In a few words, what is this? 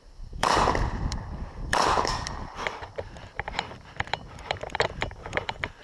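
pistol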